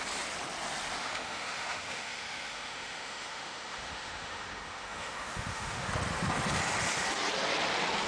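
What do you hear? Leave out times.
City street traffic on wet, slushy roads: a steady hiss of tyres and passing vehicles.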